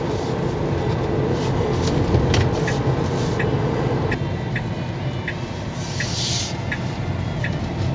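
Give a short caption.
Road and tyre noise inside the cabin of a Tesla Model 3, an electric car with no engine sound, as it drives along and gets steadily louder while picking up speed.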